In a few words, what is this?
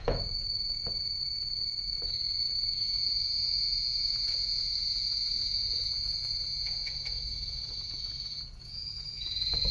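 insect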